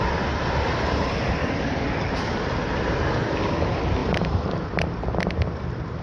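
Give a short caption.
Steady rushing noise of a bicycle ride.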